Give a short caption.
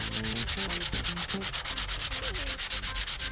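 A 150-grit sanding sponge rubbed quickly back and forth over hardened body filler on a 3D-printed plastic RC car body, in an even stroking rhythm. This is the rasp of the filler being sanded down flush with the body at the joints.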